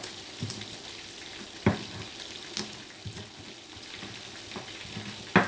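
Stone pestle crushing and grinding chillies and tomato in a stone mortar, with three sharp stone-on-stone knocks, the loudest near the end. Chicken frying in oil sizzles steadily underneath.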